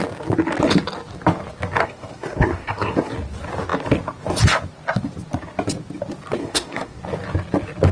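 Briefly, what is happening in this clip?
Cats scrabbling and tussling on a felt cat bed: irregular soft thumps, rustles and scratches of paws and bodies on felt.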